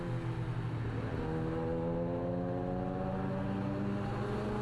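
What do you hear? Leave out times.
Sport motorcycle engine pulling through the gears at highway speed. Its pitch climbs steadily and drops back at each upshift, again and again.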